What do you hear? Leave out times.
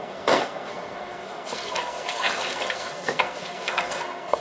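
Ground beef, onions and green peppers browning in a large stainless steel pot, sizzling steadily, while a utensil stirs the meat and knocks and scrapes against the steel many times at an irregular pace.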